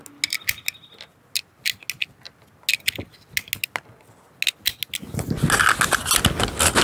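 Steel-cased 7.62×39 cartridges being pressed one at a time into a rifle magazine, a series of sharp clicks every half second or so. From about two-thirds of the way through there is a denser rustle of handling with more clicks, the loudest one near the end.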